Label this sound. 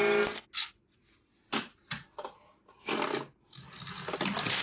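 toy car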